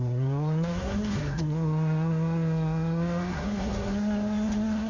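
Peugeot 205 GTI rally car's four-cylinder engine, loud from inside the cabin, pulling hard: its pitch climbs over the first second, dips briefly, holds steady, then steps up again near the end.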